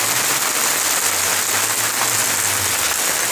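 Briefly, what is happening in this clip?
Steady rain falling, with muddy runoff water streaming along the ground.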